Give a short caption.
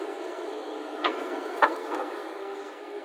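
A heavy vehicle's engine running steadily, with a few knocks.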